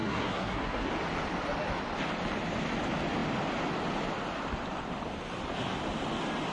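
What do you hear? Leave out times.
Sea surf breaking and washing over a shallow reef shore, a steady rushing that swells and eases as waves come in. Wind buffets the microphone.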